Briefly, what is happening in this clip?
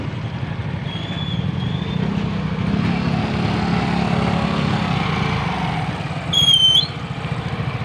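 Motorcycle engines running in slow street traffic.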